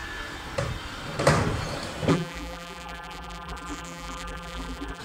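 A few knocks and clunks of hands handling the belt grinder's metal parts, the loudest a little over a second in, then faint room tone. The grinder is not running.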